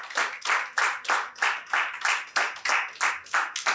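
Audience clapping together in a steady rhythm, about three claps a second.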